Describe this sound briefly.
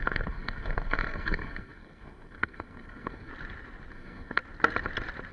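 Mountain bike riding fast down a dirt trail: a continuous rush of tyre and trail noise that swells and fades, broken by frequent sharp knocks and rattles as the bike hits bumps.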